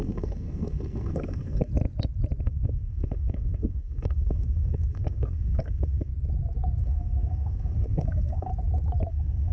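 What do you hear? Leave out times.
Stream water flowing around a submerged camera, heard underwater: a loud low rumble and gurgle.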